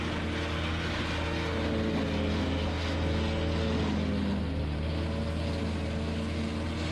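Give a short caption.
Engine of a Lebanon silage processor running steadily while it chops corn.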